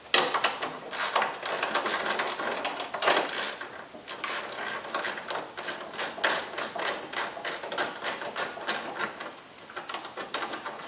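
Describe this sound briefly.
Ratchet with a 10 mm socket and extension clicking in quick runs as the bolts on top of the headlight assembly are turned out.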